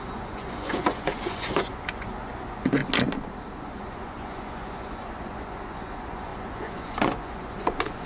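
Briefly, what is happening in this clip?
Cardboard box and plastic wrapping handled and opened by hand.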